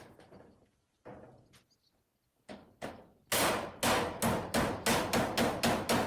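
Hammer nailing corrugated metal roofing sheets onto a wooden roof frame. A few scattered blows, then about halfway through a loud, fast run of strikes, roughly four or five a second, each with a short metallic ring.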